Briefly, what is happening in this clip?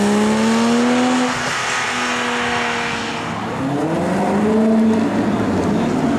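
Porsche 911 GT3's flat-six engine accelerating away hard.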